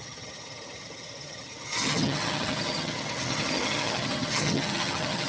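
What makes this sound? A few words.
truck engine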